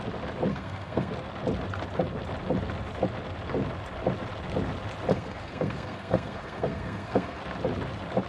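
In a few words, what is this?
rain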